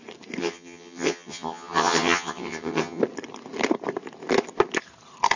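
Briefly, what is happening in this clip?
Close-miked biting and chewing of a chocolate-coated ice cream bar, its crisp shell crackling and crunching.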